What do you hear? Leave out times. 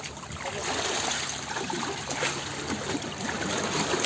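Water trickling and bubbling steadily.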